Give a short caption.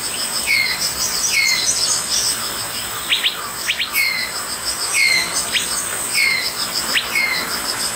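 Minivet call notes.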